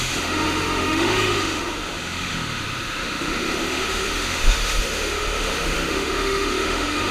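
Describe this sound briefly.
Enduro motorcycle engine riding off-road, its revs rising and falling constantly as the rider works the throttle.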